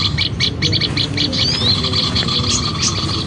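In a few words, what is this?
bird call lure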